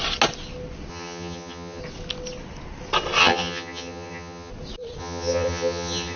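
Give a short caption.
Serving utensils clinking against a metal pot and china dishes in short clusters of sharp clicks.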